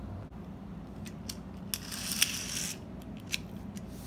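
Small die-cast toy car handled and pushed along a hard floor: scattered light clicks and two short scraping rattles of its wheels, one about one and a half seconds in and one near the end.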